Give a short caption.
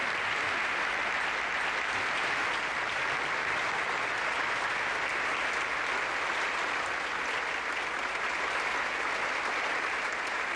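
Sustained applause from a large audience filling a legislative chamber at the close of a speech, even and unbroken throughout.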